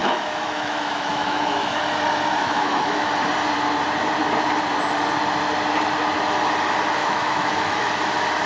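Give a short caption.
Engine and hydraulics of an amphibious dredging excavator running steadily with a constant whine, and a few sharp knocks as its grapple bucket works.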